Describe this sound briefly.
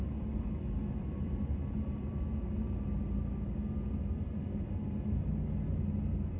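Cabin noise of an Airbus A320-family airliner taking off.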